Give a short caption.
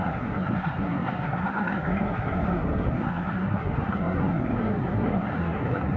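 LMS Stanier Black Five 4-6-0 No. 45231 Sherwood Forester working a passenger train past at a distance. Its exhaust and the rumble of the train are mixed with heavy wind noise on the microphone.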